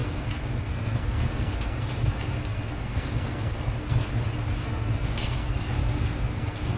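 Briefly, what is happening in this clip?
Cab noise of a WAP4 electric locomotive on the move: a steady heavy rumble of the running train with a constant hum.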